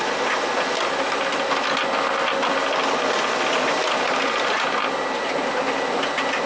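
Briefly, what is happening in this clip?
Konica Minolta magicolor colour laser multifunction printer running a double-sided colour copy job. The document feeder draws the originals through and the print engine runs steadily, with a stream of irregular clicks and clatters from the paper handling.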